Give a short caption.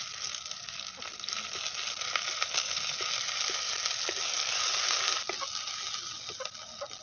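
Oil sizzling in a clay kadai as food fries and is stirred with a wooden spatula.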